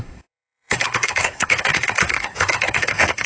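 Rapid typing on a computer keyboard: a dense run of key clicks starting about half a second in, with two brief pauses.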